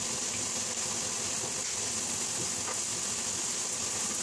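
Chicken wings and potato chunks sizzling steadily in a frying pan over a gas flame, with two faint clicks about two and three seconds in.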